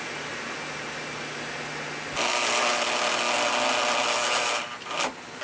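Power drill running as it bores into a pine board, starting about two and a half seconds in. It stops briefly, gives one short burst, then runs again near the end.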